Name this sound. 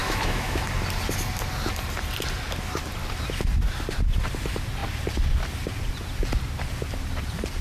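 footsteps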